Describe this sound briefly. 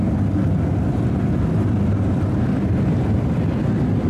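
Vehicle engines running in a steady, even drone whose pitch wanders slightly, with no sudden events.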